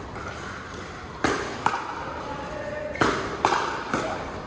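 Pickleball rally: paddles hit the hard plastic ball in a quick exchange, about five sharp pops with a short ring after each, echoing in a large hall.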